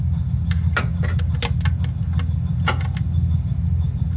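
Ratchet wrench clicking in irregular single clicks as it loosens the drain plug on an oil pan, over a steady low hum.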